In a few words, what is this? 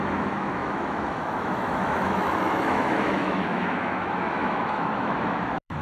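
road traffic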